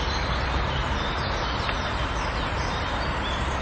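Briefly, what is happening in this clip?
Outdoor ambience.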